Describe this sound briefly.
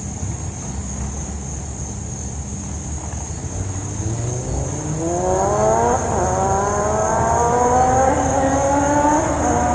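A steady high-pitched insect chorus (crickets) over a low hum.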